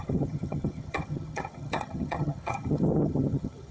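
A small screwdriver pressing and clicking against the plunger of a cleaned hydraulic lifter: about six sharp metal clicks in three seconds, with duller handling knocks and a rustle between them. The plunger is being worked to check that it moves freely.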